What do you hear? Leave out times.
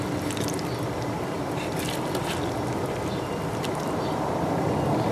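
Soft scrapes and a few light clicks of a serving spoon lifting sauerkraut, onions and chicken from a cast-iron Dutch oven into a glass bowl, over a faint steady background hum.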